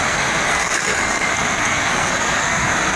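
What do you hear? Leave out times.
Wind buffeting the phone's microphone over a steady outdoor hiss.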